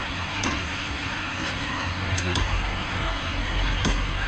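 A few sharp metallic clicks, the loudest near the end, as a steel bench vise's handle is worked and a rocker arm in a bearing press tool is set between the jaws. A steady low hum runs underneath.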